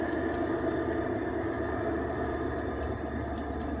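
Garden-scale model train rolling over the track, a steady rumble of wheels with faint clicks that eases slightly as the last cars pass. A low drone lies underneath in the second half.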